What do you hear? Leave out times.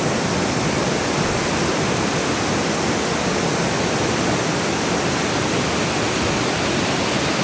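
River rapids.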